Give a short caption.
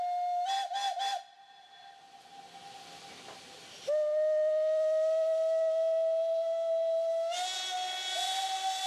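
Steam whistles of Furka HG 3/4 rack steam locomotives. One whistle sounds and ends in a short double toot.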